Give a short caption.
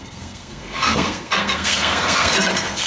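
Oven door being opened and the metal oven rack sliding out, with scrapes and clatters as a baking dish is lifted off it.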